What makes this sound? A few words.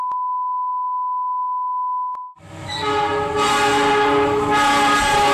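train horn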